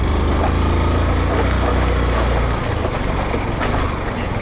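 Motorcycle engine running with a loud, deep, steady drone that drops back about three seconds in, with several sharp knocks and rattles from the bike going over a rocky track.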